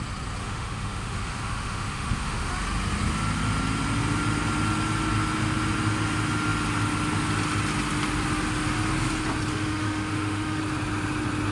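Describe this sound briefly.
Diesel engines running at idle.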